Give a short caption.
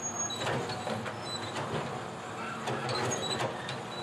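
Mack automated side-loader garbage truck running while its arm lifts and empties two plastic wheeled carts, with repeated sharp bangs and knocks as the carts are shaken into the hopper and set back down.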